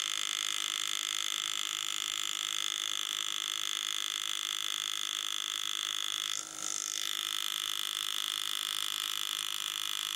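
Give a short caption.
Pneumatic engraving handpiece buzzing steadily as its graver cuts into a coin.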